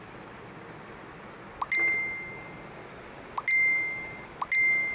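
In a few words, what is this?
ding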